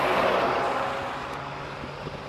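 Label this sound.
truck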